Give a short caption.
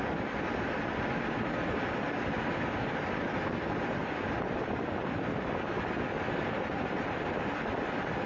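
Steady rush of wind buffeting the microphone over the wash of a rough sea, an even roar with no distinct tones or knocks.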